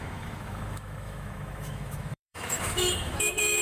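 Low road traffic noise, then, after a brief gap in the sound, a vehicle horn honking in several short loud blasts near the end.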